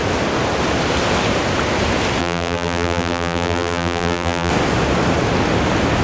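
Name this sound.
ocean surf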